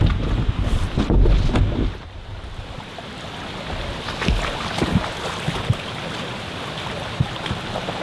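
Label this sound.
waterfall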